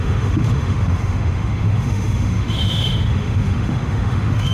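Street traffic noise: a steady low rumble of passing vehicles, with short high-pitched tones about three seconds in and again near the end.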